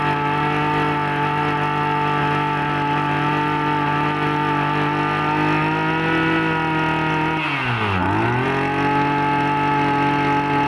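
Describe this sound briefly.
Two-stroke engine of a used Echo brush cutter revving up quickly to high speed and holding there.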